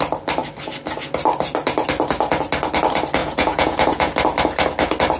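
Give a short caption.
Metal spoon beating egg into flour batter in a small steel tumbler.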